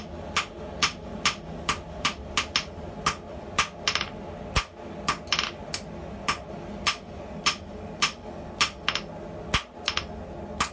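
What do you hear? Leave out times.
Hand hammer striking red-hot medium-carbon steel on a steel anvil while forging a flat tong jaw.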